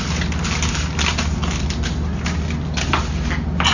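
Paper instant-oatmeal packets crinkling and rustling as they are handled, in irregular crackles with a few sharper ones.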